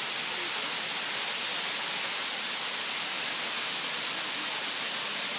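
Waterfall pouring down a rock face into a pool: a loud, steady rush of falling water.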